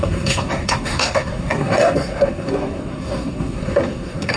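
Metal spatulas clinking and scraping on a steel teppanyaki griddle while an okonomiyaki is pressed and worked: a handful of sharp clinks, the loudest about two seconds in.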